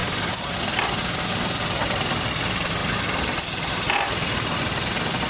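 Small enclosed steam engine on a steam-powered vehicle running steadily, with a continuous hiss of steam.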